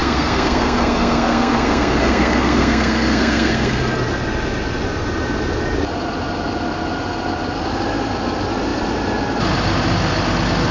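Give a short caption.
Large farm tractor diesel engines working and revving under load.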